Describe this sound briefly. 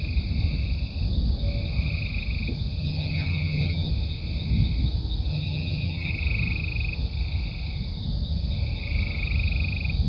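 Frogs calling at night.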